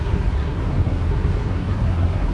Fuqian Rd., Miaoli City - Next to the tracks
The train runs through, Next to the tracks, Bird sound, Traffic sound
Zoom H2n MS+XY +Spatial audio
Miaoli City, Miaoli County, Taiwan, 22 March 2017